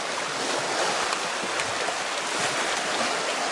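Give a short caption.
Small waves washing in over a rocky shore: a steady rushing that swells and eases a little.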